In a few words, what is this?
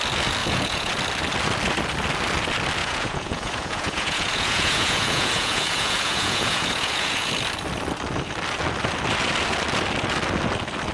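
wind noise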